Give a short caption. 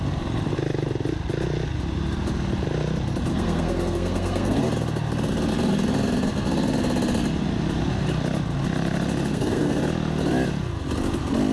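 Dirt bike engine running while riding a trail.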